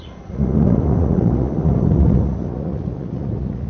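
Thunder rolling: a loud, deep rumble that swells about half a second in, peaks around two seconds, then slowly dies away.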